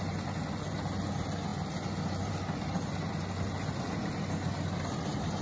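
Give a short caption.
Kubota DC-70 Plus rice combine harvester's diesel engine running steadily as the machine moves through the field harvesting rice, a continuous low mechanical drone.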